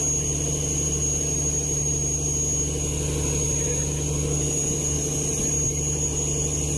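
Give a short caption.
Boat engine running steadily under way, a constant low drone with a thin high whine over it, and the hull's wake rushing past.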